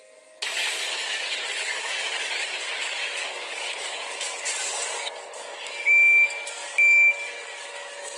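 A loud steady hiss starts abruptly about half a second in and carries on. About six and seven seconds in, two short, loud, high beeps at one steady pitch sound over it.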